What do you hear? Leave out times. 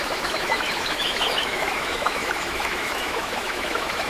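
Steady rush of running water, like a stream.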